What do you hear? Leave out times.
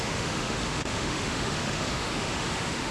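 Small forest waterfall and mountain stream rushing over rocks, a steady full rushing of water.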